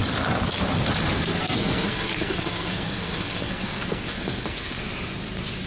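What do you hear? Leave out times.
Hyundai NF Sonata's LPG engine idling, heard from inside the cabin as a steady low hum, with scattered light clicks and knocks.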